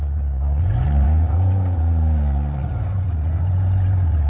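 Rock crawler's engine running with a low, steady hum, revving up once and easing back down about a second in.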